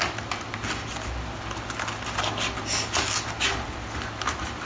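Fingers handling and picking at a small cardboard toy box to open it: faint scratching and rustling with scattered light clicks and taps, a few sharper ones about three seconds in.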